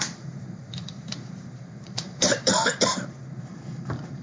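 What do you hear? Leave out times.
Sharp clicks and knocks close to the microphone.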